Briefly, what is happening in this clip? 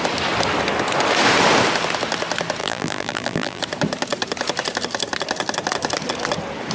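Plastic sand moulds and shovels scraping and tapping in dry sand close by, with sand trickling: a steady crackle of many small clicks.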